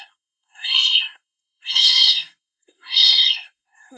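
Young kittens meowing over and over in high, thin cries, about one a second, each call rising and then falling in pitch. These are hungry kittens crying for milk at feeding time.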